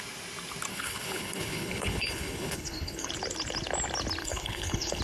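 Tea poured from a glass teapot into a small glass tea cup, with two sharp clinks about one and a half seconds in. Then hot water trickles from a samovar's tap into the glass.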